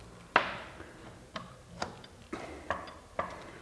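Light clicks and taps of a metal lighting-frame rod and corner pieces being handled and fitted to a flexible LED panel, about seven separate ticks, the loudest about half a second in.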